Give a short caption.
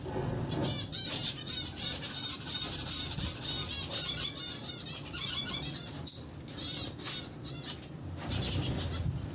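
Zebra finches chattering with quick runs of short, repeated high-pitched notes, mixed with wing flutters and sharp taps as the birds hop and flap about a pot of seed.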